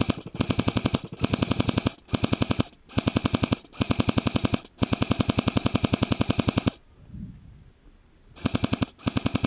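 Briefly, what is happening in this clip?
Airsoft rifles firing full-auto.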